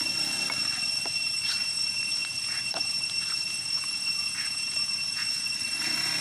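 Steady high-pitched drone of evening insects over a low rumble, broken by a few faint clicks; the sharpest click comes about two and a half seconds in.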